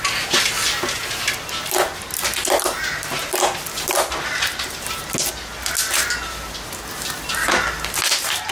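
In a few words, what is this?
slime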